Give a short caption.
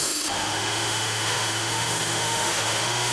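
Echo two-stroke string trimmer running and cutting overgrown grass, its engine pitch rising and falling as the throttle is worked.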